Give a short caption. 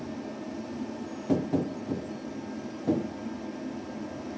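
Stylus writing on an interactive whiteboard's screen.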